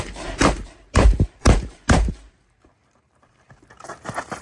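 Five gunshots from a shouldered long gun in quick succession, about half a second apart, then a short gap followed by softer noise and small clicks.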